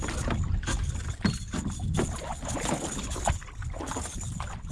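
A hooked bass thrashing and splashing at the surface right beside a kayak as it is pulled in to be landed by hand. The water sloshes irregularly, broken by short splashes and knocks.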